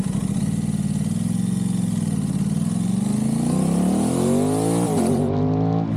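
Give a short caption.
Aprilia RS660 parallel-twin engine heard through a Mivv Delta Race exhaust, accelerating under load.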